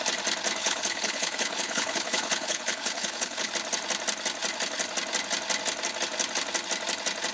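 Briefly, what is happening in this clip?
Electric sewing machine running at a steady speed, stitching a hem through folded waxed canvas, with a fast, even rhythm of needle strokes.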